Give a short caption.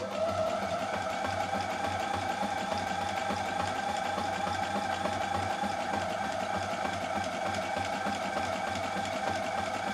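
Portable walking-foot sewing machine straight-stitching through nine layers of cloth, running at one steady speed without straining.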